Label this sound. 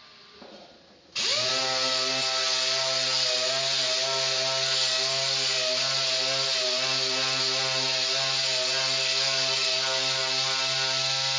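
air sander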